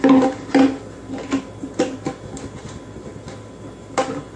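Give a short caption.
Plastic parts of a flexible P-trap, its PVC fittings, coupling nut and corrugated hose, being handled and fitted together by hand: scattered clicks, knocks and rustles.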